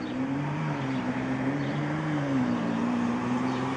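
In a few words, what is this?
engine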